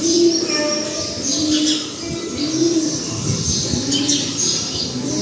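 Birds calling: low, rounded cooing calls repeated about once a second, with high chirping over them.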